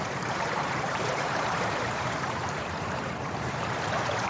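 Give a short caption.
Small ocean waves breaking and washing up a beach: a continuous hiss of surf that swells and eases as each wave comes in, with the fizz of foam.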